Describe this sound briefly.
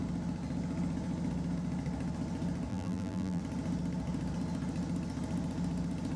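A 2009 Triumph Bonneville SE's parallel-twin engine idling steadily through aftermarket Gasser Customs slip-on mufflers, an even exhaust note with no revving.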